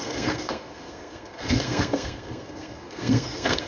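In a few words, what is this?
snowmobile engine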